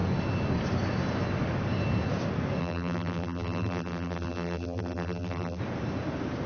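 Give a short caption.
The Hurtigruten coastal ship MS Trollfjord's engines give a steady, deep rumble as the ship comes alongside the quay to dock, easing slightly in loudness.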